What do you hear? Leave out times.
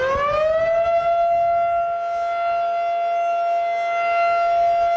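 Federal Sign & Signal Model 5A outdoor warning siren sounding a test.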